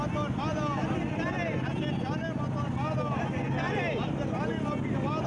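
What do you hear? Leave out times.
Several overlapping voices of a street protest group, no single speaker clear.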